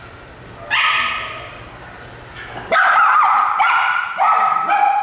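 A dog giving high-pitched yelps, one about half a second in, then a quick run of them from about two and a half seconds in.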